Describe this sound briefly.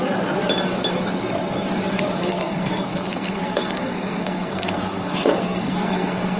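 A few sharp, light clinks of dishes and tableware over a steady low hum and faint room murmur.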